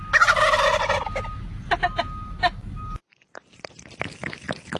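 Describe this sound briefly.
Wild turkeys gobbling: quick rattling gobbles.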